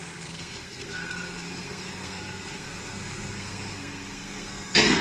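JCB wheel loader's diesel engine running steadily with a low drone. About four and a half seconds in comes a sudden loud rushing crash that dies away within about a second.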